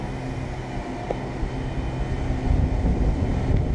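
Steady mechanical hum with several held low tones. A rougher low rumble swells in about two-thirds of the way in.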